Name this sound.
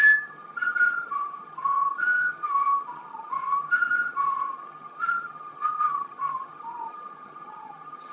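whistling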